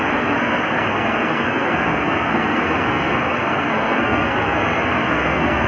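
Steady, even hiss with no distinct events: the recording's background noise.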